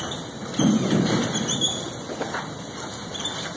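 Dry-erase marker squeaking on a whiteboard in short strokes as words are written, with one louder, short, low sound about a second in.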